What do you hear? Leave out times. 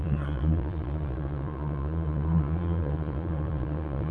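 A vehicle's engine running steadily while driving, a low even hum over road noise.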